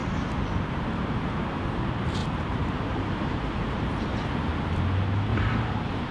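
Outdoor city ambience: a steady rush of road traffic, with a vehicle's low engine hum swelling about four and a half seconds in.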